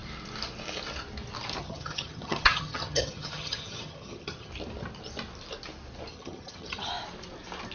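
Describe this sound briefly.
Several people eating crispy fried chicken with their hands: crunching bites, chewing and lip smacking.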